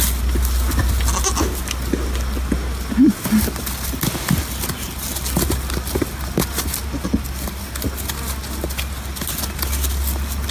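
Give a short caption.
Newborn Nigerian Dwarf goat kids bleating faintly a few times.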